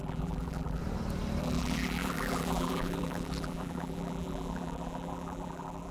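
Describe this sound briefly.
A motorcycle engine idling close by in a steady low rumble.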